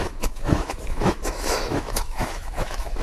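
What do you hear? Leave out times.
Close-miked chewing of hard frozen buckwheat ice.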